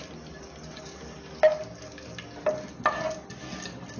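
Chopped cashews, almonds and pistachios frying in hot ghee and oil with a steady low sizzle, stirred with a wooden spatula. The spatula knocks sharply against the non-stick kadhai three times in the second half, each knock ringing briefly.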